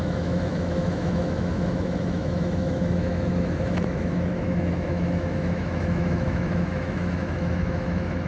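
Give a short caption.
Kubota DC-105X combine harvester running steadily as it cuts rice: an even diesel engine hum that does not change in pitch or loudness.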